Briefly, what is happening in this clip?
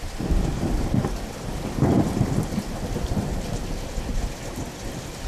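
Steady rain falling, with two long rolls of thunder.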